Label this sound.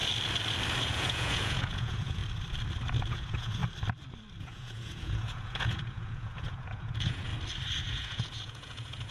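wind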